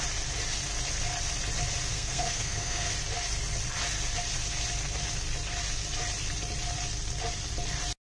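Whole spices (bay leaf, cinnamon, cardamom, cloves and fennel seeds) sizzling steadily in hot coconut oil in a nonstick wok while being stirred with a spatula, as they roast on low flame. The sound cuts off abruptly near the end.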